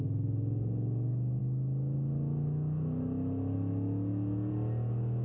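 Ford F-150's 5.0 L V8 through a 3-inch Magnaflow exhaust, heard from inside the cab as the truck accelerates from low speed. The engine note rises in pitch.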